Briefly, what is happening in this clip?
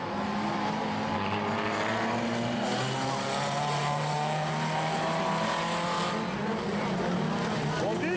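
Several dirt-track racing cars' engines running hard, overlapping, each revving up and dropping in pitch again and again as the cars race around the circuit.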